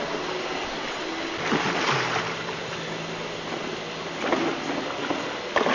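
A hooked giant grouper thrashing at the surface beside the pond wall, splashing in bursts about two seconds in, again around four and a half seconds, and near the end, over a steady hiss of water.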